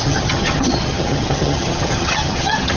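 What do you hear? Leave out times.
Puppies giving a few short, high whimpers and yips while playing, with scattered light clicks and knocks.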